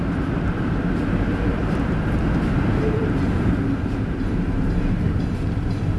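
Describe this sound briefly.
Steady engine and road noise of a car, heard from inside the cabin while driving.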